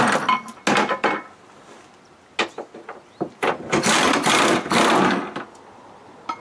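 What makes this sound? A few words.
air wrench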